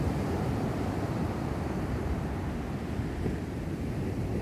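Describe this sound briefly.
Rough sea surf after a typhoon breaking and washing up a sandy beach in a steady wash, with wind buffeting the microphone.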